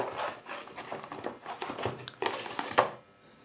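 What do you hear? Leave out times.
Handling noise from USB and VGA cables being lifted out of a cardboard box: irregular rustling, scraping and clicks of plugs and leads against the cardboard.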